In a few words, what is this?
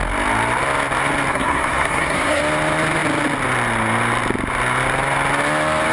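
motorcycle engine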